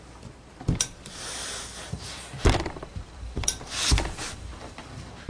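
Industrial steam iron with a water hose: a short hiss of steam about a second in, and several knocks as the iron is set down and moved over the fabric on the table.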